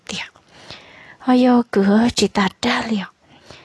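Speech only: a voice telling a story in Hmong, whispered for about the first second and then spoken aloud.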